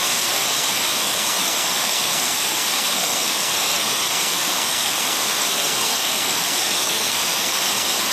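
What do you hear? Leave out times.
Purling Brook Falls, a tall waterfall plunging over a cliff, rushing steadily: an even, unbroken noise of falling water.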